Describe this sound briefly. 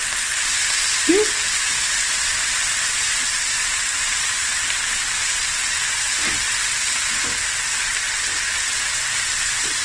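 Slices of spiced beef and chicken pastrami sizzling steadily in hot oil in a stainless steel frying pan.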